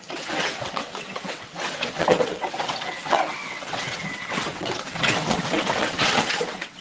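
Household rubbish being rummaged through and gathered by hand into a sack: continuous rustling with irregular clatters and knocks of small objects.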